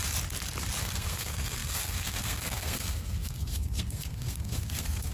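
Dry fallen leaves crinkling and rustling as a gloved hand digs a mushroom out of the leaf litter and cuts it with a knife, with scattered small sharp clicks.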